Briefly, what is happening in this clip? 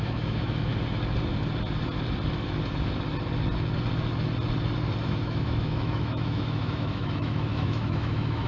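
Engine of a swather converted to a snowblower running steadily under load while its blower throws snow.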